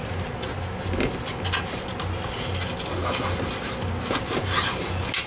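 Hands rubbing and pressing vinyl wrap film onto a fire helmet's shell and brim, with small handling clicks and one sharp tap about five seconds in.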